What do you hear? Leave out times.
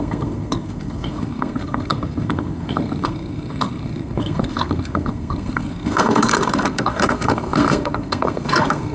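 Budgerigar bathing in a ceramic bowl: light pattering and small ticks from its fluttering wings and splashing.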